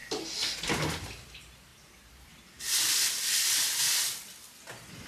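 A refrigerator door being pulled open, with a short thud about a second in. It is followed by a loud rustling hiss that lasts about a second and a half in the middle.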